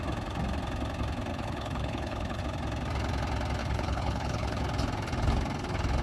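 Mahindra 575 DI XP Plus tractor's four-cylinder diesel engine idling steadily. It gets a little louder from about halfway through.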